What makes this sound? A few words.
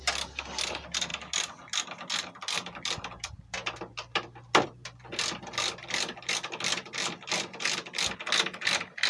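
ratchet wrench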